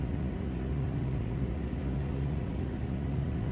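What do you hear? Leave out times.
Class 166 diesel multiple unit running, heard steadily: a diesel engine drone with a low hum that swells and fades in a regular rhythm, over steady running noise.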